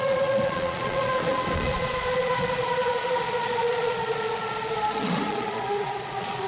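A small motor's whine, slowly falling in pitch as it spins down, with a couple of soft knocks.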